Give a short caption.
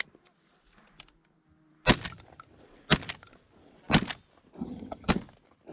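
A flock of geese honking in a dense chorus.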